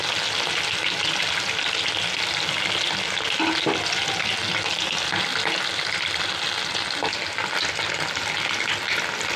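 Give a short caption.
Rohu fish steaks shallow-frying in hot oil in a kadai: a steady sizzle full of small crackles and spitting pops. Now and then a spatula scrapes and nudges the pieces in the pan.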